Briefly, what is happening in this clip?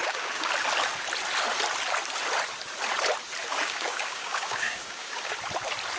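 Water splashing and lapping, a steady run of small irregular splashes.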